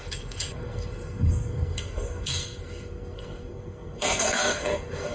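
A few small metallic clicks from a hand-held metal lime squeezer. A little after four seconds in, a loud metal clatter as it is put down in a steel kitchen sink.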